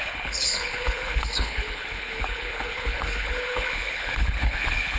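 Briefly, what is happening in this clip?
Go-kart motor heard onboard, its pitch rising as the kart accelerates along the straights and dropping at each corner, several times over, with wind buffeting the microphone.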